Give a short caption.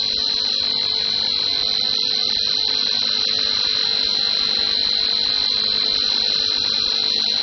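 Airband radio receiver hissing between transmissions, with a steady high-pitched whine over the static, slowly growing louder.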